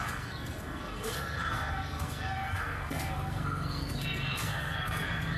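Crows cawing, with a few thin, higher bird chirps about four seconds in.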